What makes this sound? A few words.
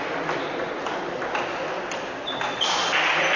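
table tennis ball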